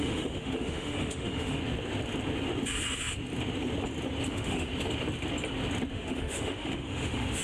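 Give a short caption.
Steam locomotive running under way, heard from the footplate: a loud, steady rumble and clatter of the engine and the wheels on the rails, with a few sharp knocks scattered through it.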